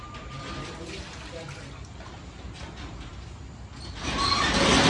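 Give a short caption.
A metal ladle scooping thin, oily paye broth from one large aluminium pot and pouring it into another, with a few knocks of the ladle against the pot.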